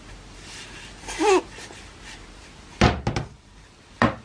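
Steel head of a restored 7 lb sledgehammer knocking down onto a cutting mat on a workbench. There is a sharp thunk about three seconds in with two quick smaller knocks right after it, and another single thunk near the end. A brief squeaky scrape comes about one and a half seconds in.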